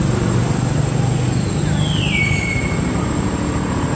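Outdoor ambience: a low steady rumble and a thin steady high tone, with one whistled call about one and a half seconds in that slides down in pitch and then holds briefly, and a short high note near the end.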